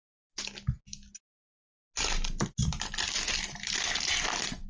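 Trading cards and their pack being handled close to the microphone. A brief rustle comes about half a second in, then a longer stretch of rustling with many small clicks from about two seconds in.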